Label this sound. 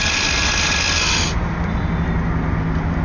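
power tool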